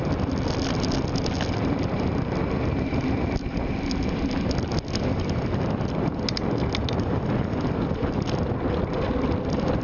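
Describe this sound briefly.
Mountain bike being ridden at speed: steady rolling noise with a steady hum and wind buffeting the microphone.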